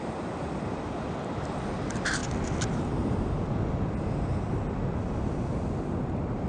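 Steady low outdoor rumble with no clear pitch, like wind and water noise on the microphone, with a few sharp clicks a little over two seconds in.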